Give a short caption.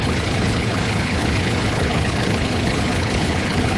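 Helicopter engine and rotor noise: a steady, unbroken drone in flight.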